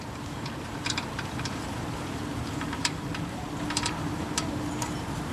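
Steady low rumble of background traffic or machinery, with scattered light metallic clicks and taps as the oil drain plug and its washer are threaded by hand into the oil pan.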